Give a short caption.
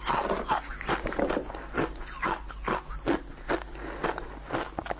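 Frosted ice chunks crunched between the teeth: dense, irregular bites and chewing crunches with no let-up.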